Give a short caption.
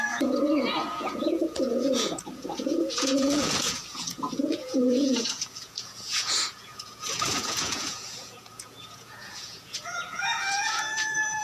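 Domestic pigeons cooing.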